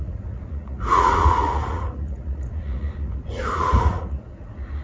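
A man breathing heavily close to the microphone: two long, noisy breaths, one about a second in and another near four seconds in.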